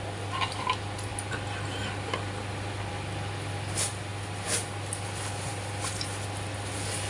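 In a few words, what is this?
spoon and bowl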